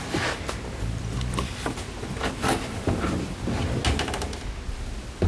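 A handful of scattered sharp knocks and clicks over room noise in a small room: a person moving about and walking out through a doorway.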